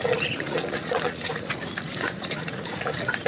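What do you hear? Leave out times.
Four-week-old Belgian Malinois puppies eating softened wet food from a stainless steel bowl: continual chewing and lapping with many small, irregular clicks.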